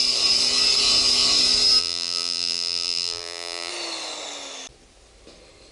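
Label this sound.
angle grinder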